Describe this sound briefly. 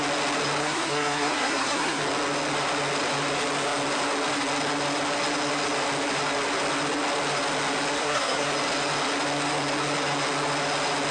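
An E-2 Hawkeye's twin turboprop engines running as it taxis, a steady propeller drone with a low hum and several fixed tones above it.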